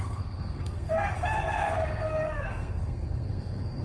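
A rooster crowing once, starting about a second in and lasting under two seconds, its pitch dropping at the end.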